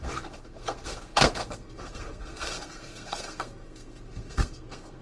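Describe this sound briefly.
A cardboard Panini Select trading-card hobby box handled, and its foil packs taken out and stacked: scattered knocks and rustles.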